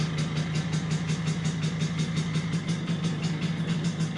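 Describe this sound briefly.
1983 Vespa PX125E's single-cylinder two-stroke engine, freshly overhauled with a 177cc cylinder kit, idling steadily.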